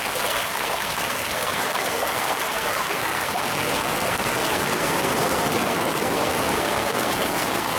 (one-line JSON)
{"title": "建農里, Taitung City - Streams and waves", "date": "2014-09-04 16:01:00", "description": "Streams and waves, The weather is very hot\nZoom H2n MS +XY", "latitude": "22.71", "longitude": "121.10", "altitude": "4", "timezone": "Asia/Taipei"}